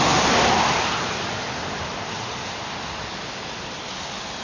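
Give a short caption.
Cars passing one at a time on a wet road, their tyres hissing on the wet asphalt. Each pass swells and fades.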